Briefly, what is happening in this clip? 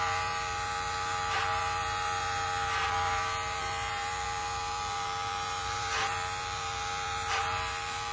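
Electric hair clipper running with a steady buzzing hum as it tapers short hair.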